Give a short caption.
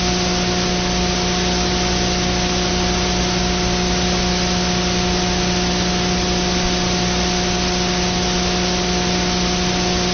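Steady electrical hum with a constant hiss and no programme sound, typical of a blank stretch of videotape playing back.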